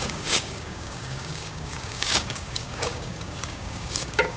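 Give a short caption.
Pieces of soft, punky, partly wet wood being handled and broken for a small campfire: about five sharp snaps and knocks at irregular intervals, with rustling between.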